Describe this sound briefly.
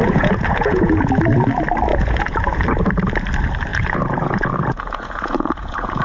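Muffled underwater sound from a submerged microphone over a coral reef: a dense low rumble of moving water, with gurgling and many scattered small clicks.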